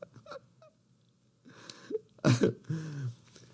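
A man laughing: a soft breath, then a sudden loud burst of breath about halfway through, followed by a short voiced laugh that falls in pitch.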